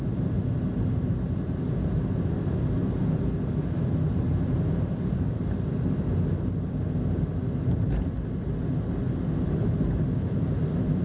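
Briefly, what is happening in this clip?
Inside the cabin of a moving Nissan March 1.2, its three-cylinder engine hums steadily under road and tyre noise.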